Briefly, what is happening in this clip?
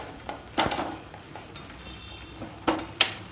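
Steel ladle clinking and scraping against a metal kadhai and a ceramic plate as baked beans are scooped and spread onto toast: short clusters of knocks and clinks.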